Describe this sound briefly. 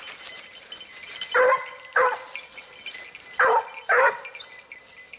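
Pack of Basset Bleu de Gascogne hounds baying on the trail of a hare.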